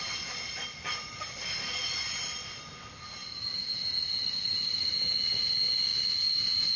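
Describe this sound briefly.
Freight train's container wagons passing on a curve, their wheels giving a loud, high-pitched squeal.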